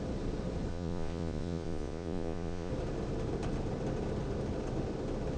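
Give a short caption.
Steady hum and rumble of tunnel car wash machinery running, heard from inside a car's cabin.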